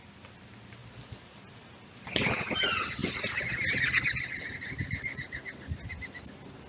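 A sudden flurry of wingbeats about two seconds in, as feeding birds take off together from the ground. A bird's rapid rattling alarm call goes with it, slowing and fading over the next few seconds.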